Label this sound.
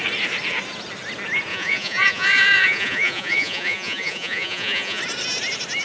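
goat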